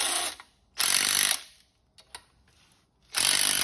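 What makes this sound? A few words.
impact driver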